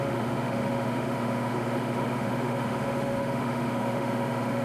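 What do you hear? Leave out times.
Rival microwave oven running: a steady, unchanging hum, with no pops or bangs.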